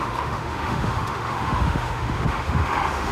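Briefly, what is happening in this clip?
Diesel engine of a livestock transport truck running as the truck backs in, a steady low rumble.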